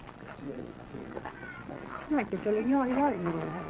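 An animal's drawn-out, wavering call about two and a half seconds in, over faint background voices.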